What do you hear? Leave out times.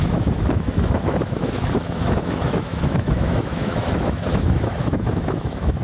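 Coastguard helicopter hovering low and close, its rotors and engines making a loud, steady noise, with the rotor downwash buffeting the microphone as wind rumble.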